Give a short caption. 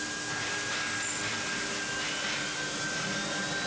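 Electric spindles of a two-spindle CNC router whining during a spindle switch.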